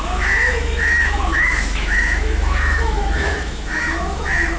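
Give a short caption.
A bird calling repeatedly.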